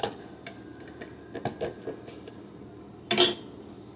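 Small hard plastic clicks and taps as the clear plastic parts of a Funko Invisible Jet toy and its mini figure are handled and fitted together, with one louder clatter about three seconds in.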